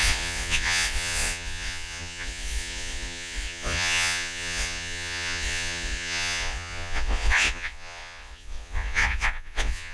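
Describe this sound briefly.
Ocean whitewater splashing and sloshing around a surfboard while a surfer paddles by hand, with arm strokes slapping the water, picked up close by a mouth-mounted action camera over a steady low rumble.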